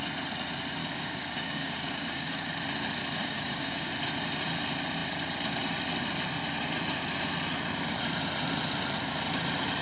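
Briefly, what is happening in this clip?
Balwaan Power Reaper's 5 HP air-cooled diesel engine running steadily under load as the reaper cuts wheat, growing steadily louder as the machine comes close.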